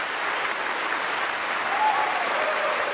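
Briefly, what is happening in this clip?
Audience applauding steadily in a hall.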